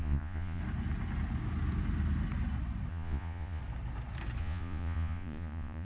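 Motorhome engine idling steadily, a low, even rumble, with footsteps crunching over dry straw and gravel on top.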